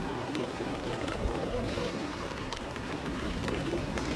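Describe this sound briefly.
Distant jet noise from a Boeing 737-500's CFM56-3 turbofans at takeoff power as the airliner climbs away.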